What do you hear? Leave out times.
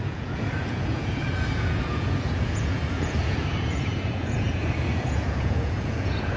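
Steady low outdoor rumble of city background noise, with a few faint, short high chirps scattered through it.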